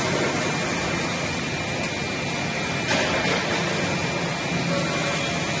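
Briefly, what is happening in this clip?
Circular seam welding machine for stainless steel beer kegs running through a weld.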